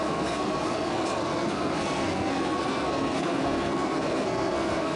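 Steady hum inside a New Flyer XD60 articulated diesel bus standing at a stop, with its engine idling and the air conditioning running, and a few faint clicks.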